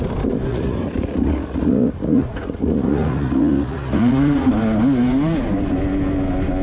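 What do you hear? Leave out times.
Husqvarna two-stroke hard-enduro bike being ridden off-road, its engine revving up and down over and over with the throttle, heard close up from a camera on the bike.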